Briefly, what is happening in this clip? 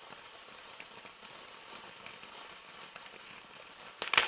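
Hot Fireworks 'Magic Castle' consumer fountain burning.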